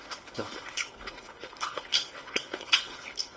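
A person chewing a mouthful of tender slow-roasted pork shoulder close to the microphone: faint, irregular small clicks.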